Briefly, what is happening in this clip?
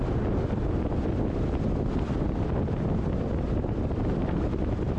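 Steady low rumble of wind and tyre noise from a car cruising at highway speed, with wind buffeting the microphone.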